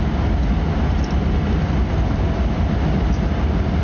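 Steady road and engine noise heard inside a moving car's cabin: a constant deep rumble with an even hiss over it.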